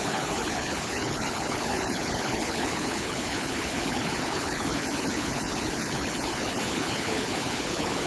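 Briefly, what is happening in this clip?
Waterfall: water pouring over rock ledges and a stepped cascade, a steady, even rush of falling water.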